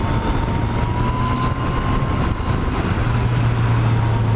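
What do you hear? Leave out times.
Yamaha MT-09's three-cylinder engine running on the road under heavy wind noise.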